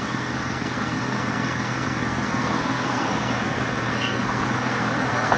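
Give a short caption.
Honda CB600 Hornet's inline-four engine running at a steady cruise.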